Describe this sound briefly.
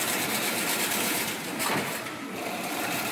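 Automatic chain-link fence machine weaving wire mesh: a continuous metallic clatter of the weaving mechanism.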